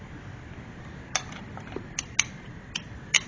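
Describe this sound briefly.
A distributor cap and its HT leads being handled by hand on a Land Rover Series I engine.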